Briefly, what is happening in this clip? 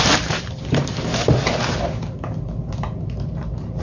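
Packing materials being handled: paper and plastic crinkling and rustling, with scattered knocks and taps from items set down on the table.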